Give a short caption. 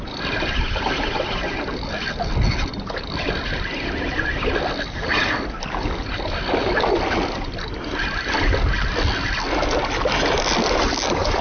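A spinning fishing reel being wound in with water sloshing as a hooked fish is brought in.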